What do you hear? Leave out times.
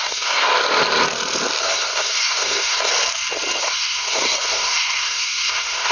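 Small metal lathe spinning a steel hammer head while abrasive paper is held against it, a steady scraping hiss over the lathe motor's faint whine.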